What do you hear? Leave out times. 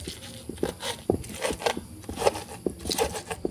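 Pestle crushing and grinding chilies and other fresh ingredients in a mortar: irregular knocks and scrapes.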